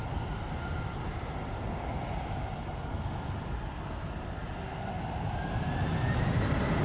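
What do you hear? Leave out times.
Jet airliner engines running with a deep rumble and a whine that rises in pitch.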